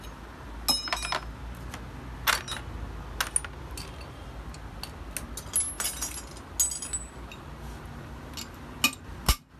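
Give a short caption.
Sharp metallic clinks and knocks as bare aluminium crankcase halves of a Yamaha RX100 two-stroke engine and loose tools are handled, scattered and irregular.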